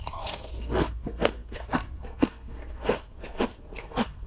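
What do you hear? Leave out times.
Mouthfuls of crushed ice being bitten and chewed.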